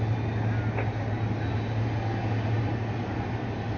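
A steady low mechanical hum over a constant background rush, with a faint click about a second in.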